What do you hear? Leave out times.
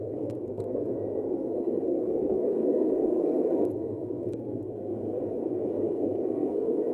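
Steady, loud rushing noise, like static or a droning hiss.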